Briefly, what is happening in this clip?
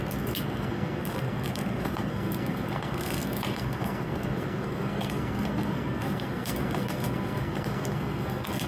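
Plastic and cardboard packaging of a pair of Bluetooth earbuds being handled and opened by hand: irregular crinkling and crackling with scattered sharper snaps, over a steady low hum.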